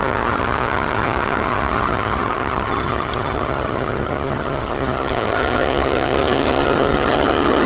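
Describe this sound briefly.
Road traffic with heavy trucks passing, a steady rush of engines and tyres.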